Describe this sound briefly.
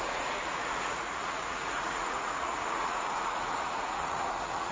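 Boeing 787-10 airliner's twin jet engines at taxi power: a steady rumble as the aircraft taxis past, with a constant high-pitched hiss above it.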